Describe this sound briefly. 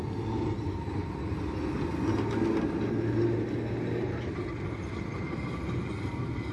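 Vintage Be 4/4 tram with a trailer running past on street track.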